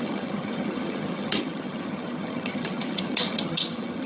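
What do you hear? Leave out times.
Sharp clicks and taps from small objects being handled and set down by hand, over a steady low hum.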